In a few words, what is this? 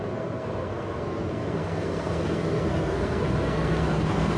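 truck engine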